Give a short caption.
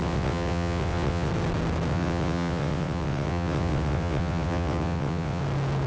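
Kawasaki ZX-14 inline-four engine running at speed, heard from the bike itself with a steady rush of wind noise.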